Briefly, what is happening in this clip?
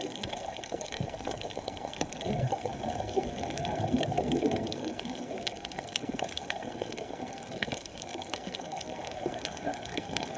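Underwater ambience.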